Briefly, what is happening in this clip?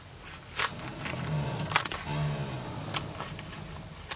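Small scissors snipping through stiff, glued book-paper papier-mâché, with the crackle of the dried paper form being handled.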